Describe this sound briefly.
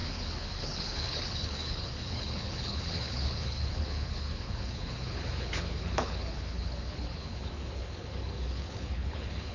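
Town street background noise: a steady low rumble.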